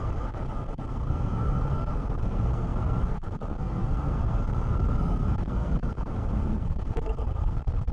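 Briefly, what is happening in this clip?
Wind rushing over a motorcycle helmet at road speed, heard from inside the helmet, with a Triumph Trident 660's three-cylinder engine running steadily underneath.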